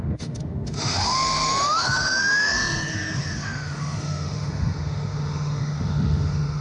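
Electric motor and propeller of an E-flite J-3 Cub RC plane throttling up for takeoff. A whine rises in pitch about half a second in and is loudest for the next two seconds, then holds steady, dropping a little in pitch and level as the plane climbs away.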